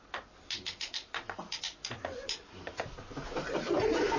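Wooden spoons clacked together in quick, irregular clicks, often in pairs, imitating the clattering beak of a stork in a folk game. Murmuring voices rise near the end.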